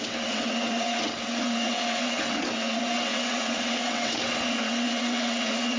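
Electric hand mixer running steadily at a constant pitch, its beaters whisking a runny mixture of cream, condensed milk and chocolate crumbs in a bowl.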